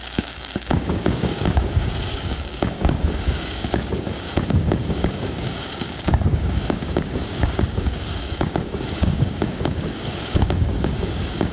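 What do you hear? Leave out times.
Fireworks display.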